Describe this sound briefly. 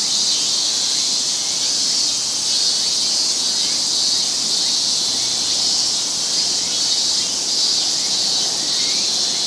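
Dense chorus of Japanese cicadas.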